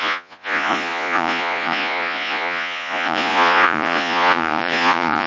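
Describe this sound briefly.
Cordless drill spinning a whisk through wet groundbait in a bucket: a motor whine with scraping and churning.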